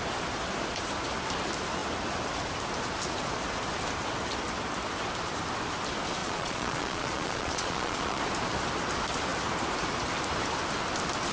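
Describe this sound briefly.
Steady rain falling, an even hiss with scattered sharper ticks of single drops.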